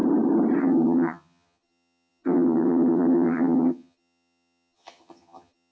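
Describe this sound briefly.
Lung breath sounds heard through a stethoscope on the back of the chest.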